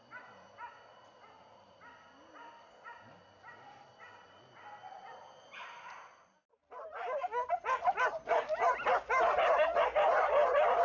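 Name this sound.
dogs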